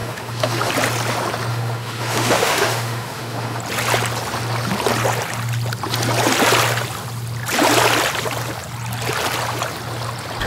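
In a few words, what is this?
waves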